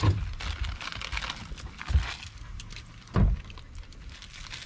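Handling noise of instant ramen being prepared: light crinkling and rustling of the noodle packet and crumbled dry noodles, broken by three dull thumps, the loudest about three and a half seconds in.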